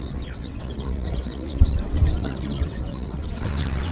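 Outdoor garden ambience: scattered faint bird chirps over a steady low background rumble, with a couple of low thumps about two seconds in.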